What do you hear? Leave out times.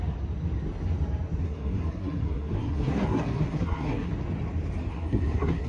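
R46 subway train running along the track, a loud steady low rumble with a few clacks of the wheels over rail joints.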